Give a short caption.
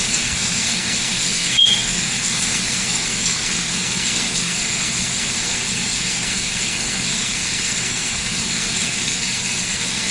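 Bacon strips, still pink and early in cooking, sizzling steadily in a stainless-steel skillet.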